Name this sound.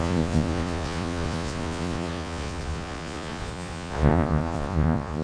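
rumble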